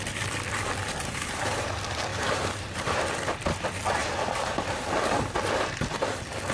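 Dry breadcrumbs rustling and crunching as hands toss and press raw chicken pieces into them on a steel tray, with scattered sharp little clicks.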